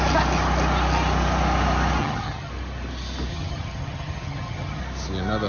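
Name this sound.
motor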